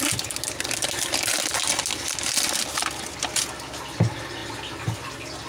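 The wrapper of a Topps Chrome baseball card value pack being torn open and crinkled: a run of crackly rustles over the first three or so seconds, then a few soft knocks as the cards are handled.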